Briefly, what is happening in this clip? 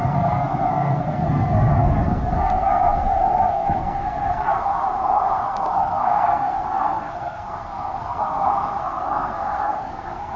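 Airflow rushing over a weather-balloon payload's camera: a steady whistling hum that wavers in pitch.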